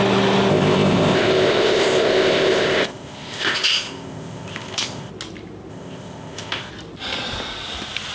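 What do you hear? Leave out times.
Squirrel meat sizzling in a steel pot on an electric stove.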